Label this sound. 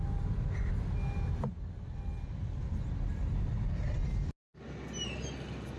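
car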